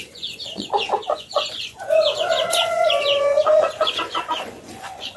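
A flock of half-grown chicks cheeping with rapid, high chirps and lower clucks. Around the middle one bird gives a longer drawn-out call.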